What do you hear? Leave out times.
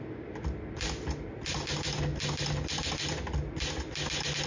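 Torpedo Model 18 portable manual typewriter: a few scattered clicks.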